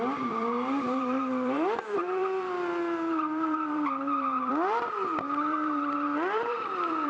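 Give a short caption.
Stunt motorcycle engine revving up and down over and over.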